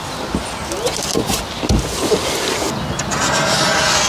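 A paper drilling template being handled and pressed against a van's sheet-metal fender: two sharp taps, then a steady rustling rub that grows louder near the end.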